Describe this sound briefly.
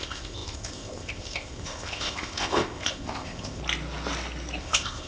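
Close-miked chewing and biting of pizza: scattered short wet mouth clicks and smacks, with a steady low hum underneath.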